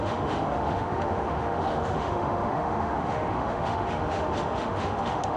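A Quaker parrot splashes in a shallow dish of water as it bathes: quick runs of short splashes and flicks over a steady background rush.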